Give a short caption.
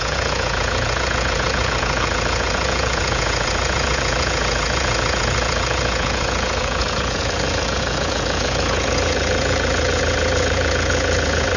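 2009 Toyota Hilux diesel engine running just after a start, with a loud, irregular knock and misfire. The knock comes from a stuck fuel injector on the fourth cylinder, heard close to that cylinder.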